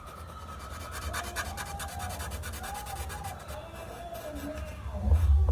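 Sharpie permanent marker scratching and rubbing on paper as a design is coloured in, with a faint wavering tone in the background. A low rumble rises near the end.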